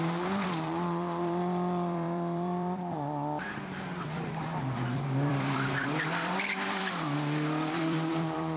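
Rally car engines held at high revs, the pitch dipping and climbing again a few times as the drivers lift off and shift, with the sound jumping at cuts between cars. Tyres squeal briefly about two-thirds of the way through.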